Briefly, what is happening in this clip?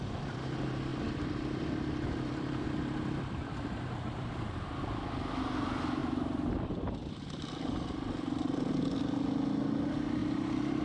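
Motorcycle engine running under way, heard from on board the bike, over a steady rush of road noise.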